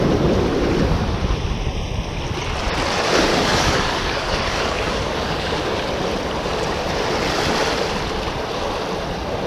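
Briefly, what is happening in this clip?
Small waves washing and splashing against the granite boulders of a jetty, with wind buffeting the microphone.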